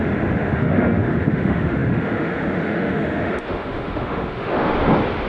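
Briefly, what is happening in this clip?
Steady rushing roar of the erupting Cumbre Vieja volcano, mixed with wind buffeting the microphone.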